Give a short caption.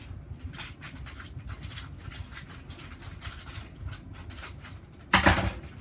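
Scissors snipping and a plastic sachet being handled, a string of light clicks and crinkles.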